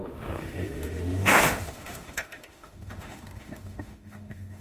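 Pickup truck engine running under load while it drags a chained camper trailer, with a short loud burst of noise about one and a half seconds in. A cow's moo trails off at the very start.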